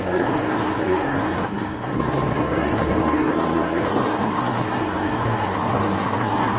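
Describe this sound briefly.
Motor vehicle engine accelerating.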